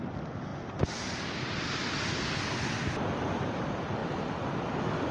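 Sea waves surging and breaking against a rocky shore, with wind buffeting the microphone. There is one sharp click a little over half a second in.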